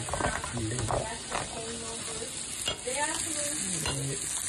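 Chopped onions frying in butter in a pan, a steady sizzle with small crackles. Two sharp taps about two and a half and three and a half seconds in as eggs are cracked against the pan's rim.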